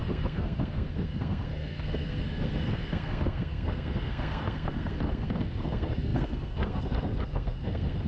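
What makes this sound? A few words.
motorcycle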